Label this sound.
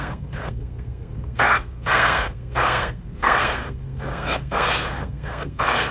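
airbrush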